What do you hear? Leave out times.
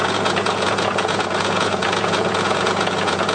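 Myford Super 7 metal lathe running with a steel rod turning in its chuck.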